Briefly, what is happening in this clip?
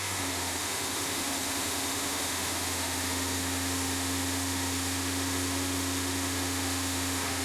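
Ford Mustang GT's 4.6-litre V8 starting.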